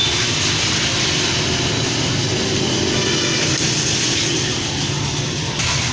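Steady low rumbling background noise, with faint rustling and light clicks from cloth-strip yarn being worked on knitting needles.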